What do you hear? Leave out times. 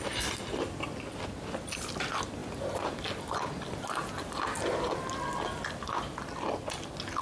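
Close-up chewing and crunching of food, with frequent short, sharp clicks and crackles.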